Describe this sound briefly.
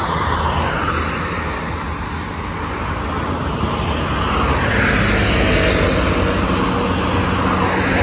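Road traffic: cars passing one after another, each swelling and fading with a tyre-and-engine rush.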